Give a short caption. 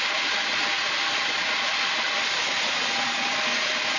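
The alloy circular saw blades of a double-blade angle sawmill, spinning and sawing a log into square timber.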